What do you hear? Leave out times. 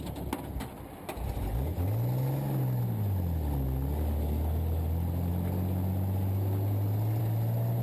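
1954 Dodge M37 Power Wagon's flathead straight-six engine pulling the truck along, heard from the open cab.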